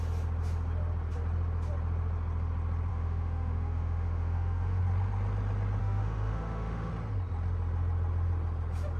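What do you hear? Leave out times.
12-valve Cummins inline-six diesel engine running with a steady low drone.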